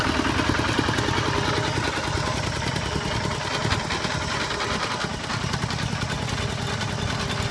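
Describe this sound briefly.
Single-cylinder diesel engine of a two-wheel walking tractor running with a fast, steady chugging clatter.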